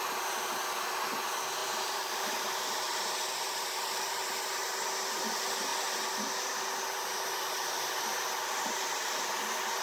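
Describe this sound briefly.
A CNC router's spindle running steadily with its bit engraving a wooden board: a constant whine over a steady rushing noise.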